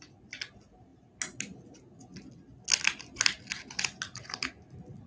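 Wax-paper wrapper of a 1954 Bowman baseball card pack crinkling and crackling as it is peeled open by hand, a few scattered crackles at first, then a dense run about two and a half seconds in.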